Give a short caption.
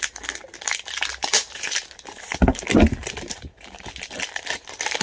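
Clear plastic wrap being torn and peeled off a perfume box, crinkling in irregular crackles, with a few sharper, louder snaps.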